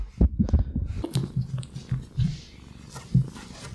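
A ferret right at the microphone, making soft low pulses a few times a second with small clicks in between.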